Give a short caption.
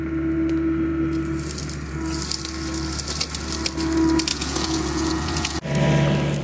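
Compact track loader's engine running steadily while its hydraulic auger attachment drills pier holes.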